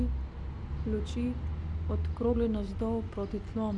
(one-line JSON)
{"title": "writing reading window, Karl Liebknecht Straße, Berlin, Germany - part 16", "date": "2013-05-26 09:16:00", "latitude": "52.52", "longitude": "13.41", "altitude": "47", "timezone": "Europe/Berlin"}